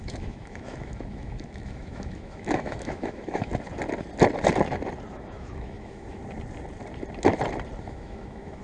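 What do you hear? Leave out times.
Bicycle rolling over a rough lane: steady tyre rumble and wind buffeting on the microphone.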